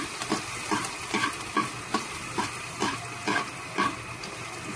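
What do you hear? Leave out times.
Minced garlic sizzling in hot oil in a metal wok.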